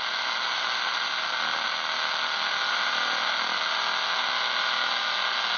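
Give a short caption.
Shortwave radio receiver putting out steady static hiss from its speaker while tuned across the 49-metre band.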